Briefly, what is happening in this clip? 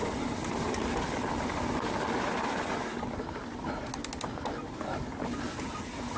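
Mountain bike rolling fast downhill on a dirt forest trail: steady tyre noise over dirt and leaves, with sharp knocks and rattles of the bike over bumps.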